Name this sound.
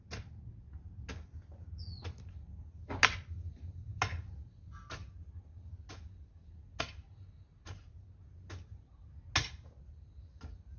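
hoe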